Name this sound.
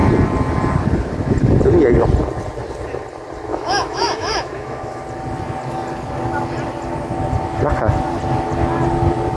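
flute kite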